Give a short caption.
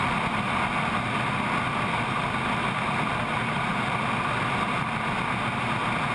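Steady rush of airflow and jet engine noise outside a Boeing 777F on final approach, with the landing gear extended.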